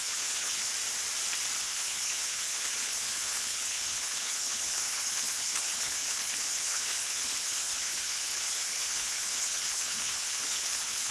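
Pork belly slices sizzling on a hot grill plate: an even, steady high hiss of fat frying.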